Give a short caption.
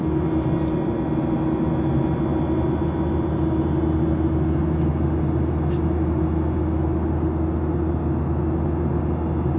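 Steady drone inside an airliner cabin in flight: engine and airflow noise with a constant low hum and a thin steady whine, unchanging throughout.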